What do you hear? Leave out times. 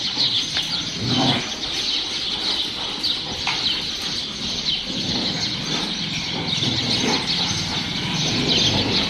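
Dogs giving a few short barks here and there, over steady chirping of many small birds.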